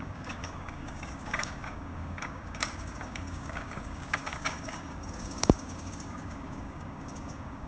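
Small plastic clicks and taps from a G.I. Joe Steel Crusher toy vehicle's turret as a red projectile missile is fitted and the turret is turned. One sharp, much louder snap comes a little past two-thirds of the way through.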